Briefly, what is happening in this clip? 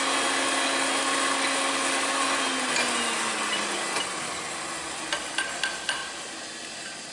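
RIDGID power pipe threading machine running with a steady motor hum.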